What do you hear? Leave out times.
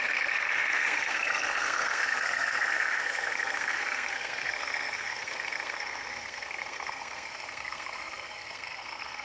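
Radio-controlled M1A1 Abrams toy tank driving on asphalt: the steady whine and rattle of its small electric motors, gearboxes and plastic tracks.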